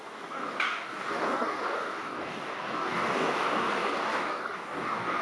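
Steady rushing noise with no voices, swelling suddenly at the start and again about half a second in.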